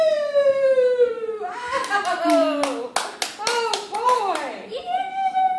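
A long drawn-out cheer falling in pitch, then a quick run of hand claps among excited voices, and another long held cheer near the end.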